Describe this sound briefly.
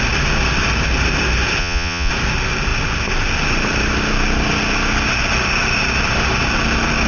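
KTM 530 single-cylinder four-stroke dirt bike engine running under way, its pitch rising and falling with the throttle.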